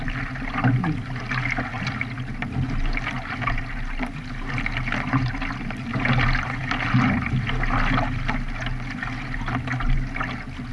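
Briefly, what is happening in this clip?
Water splashing and trickling as a K1 racing kayak is paddled, with irregular small splashes from the paddle blades over a steady low hum.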